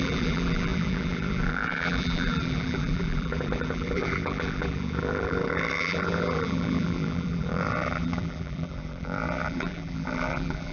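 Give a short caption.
Motorcycle engine running in slow traffic.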